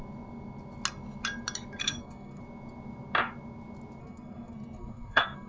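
A steel spoon spreading mayonnaise over a kulcha on a plate, its bowl clinking and scraping against the plate: a few light clicks, then two sharper clinks, one near the middle and one near the end.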